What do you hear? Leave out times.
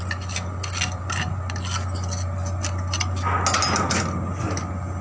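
Metal clinking and scraping, short sharp knocks of steel on steel.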